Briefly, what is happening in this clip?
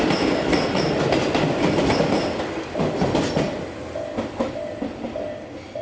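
A Tobu Kameido Line commuter train passes over a level crossing, its wheels clattering over the rail joints in a rapid run of clicks.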